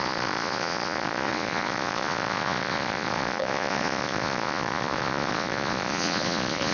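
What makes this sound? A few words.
traffic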